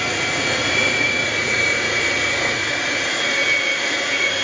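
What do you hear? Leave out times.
Electric hand mixer running steadily, its beaters churning brownie batter in a glass bowl, with a thin high whine over the motor's hiss.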